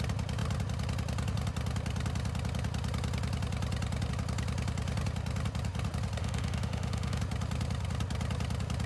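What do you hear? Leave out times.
2008 Big Dog K9's fuel-injected 117 cubic inch S&S V-twin idling steadily through its SuperTrapp exhaust, with an even pulse.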